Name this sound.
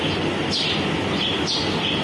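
bird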